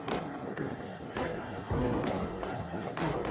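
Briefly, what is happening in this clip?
Many firecrackers and fireworks going off at once.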